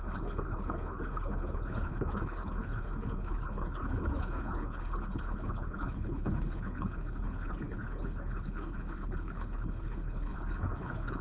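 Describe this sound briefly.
Steady rushing and trickling of aquarium water circulation, with a constant low electrical hum underneath.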